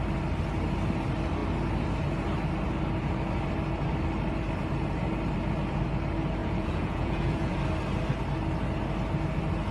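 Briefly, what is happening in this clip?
Steady vehicle noise: a motor's constant hum over a continuous rumble of road and wind noise, unchanging throughout.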